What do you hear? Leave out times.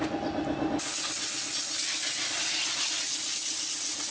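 Compressed air from a ½ HP compressor blasting through an air-duster gun into a PC case to blow out dust: a loud, steady hiss.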